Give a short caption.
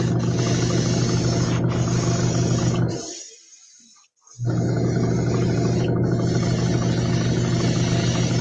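A small airbrush compressor runs with a steady hum while the airbrush sprays with an air hiss.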